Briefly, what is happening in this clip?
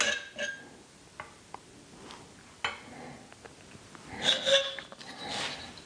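Scattered metal clicks and clinks from a derailleur hanger alignment gauge being moved and set against a bicycle's rear wheel rim.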